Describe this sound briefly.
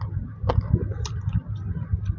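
Close-up eating sounds of rice and curry being eaten by hand: chewing and lip-smacking with many small wet mouth clicks, and fingers working the rice on steel plates.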